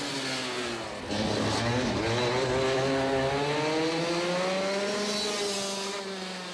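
Racing go-kart engine running: its pitch drops for about two seconds, then climbs steadily as the kart accelerates, and eases off again near the end.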